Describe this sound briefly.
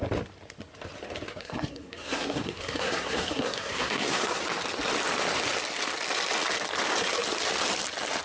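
A LEGO set's cardboard box being opened and tipped out, with its sealed plastic bags of bricks crinkling and rustling as they slide out.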